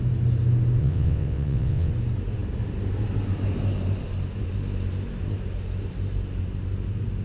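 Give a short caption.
Steady low outdoor rumble.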